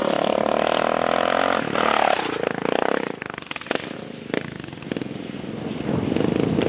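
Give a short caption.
Off-road motorcycle engine revving as it rides across sand, its pitch rising and falling with the throttle.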